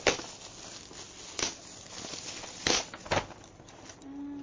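Gift packaging being handled and unwrapped, crinkling in about five sharp rustles spread across the few seconds.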